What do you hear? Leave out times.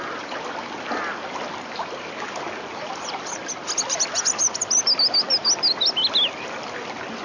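A river in flood running with a steady rush of water.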